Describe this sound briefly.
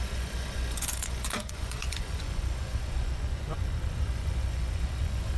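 Car engine running low while its tyre rolls slowly over small objects on asphalt, with scattered sharp cracks, crunches and clicks as plastic toys and a small tin are crushed under the tyre.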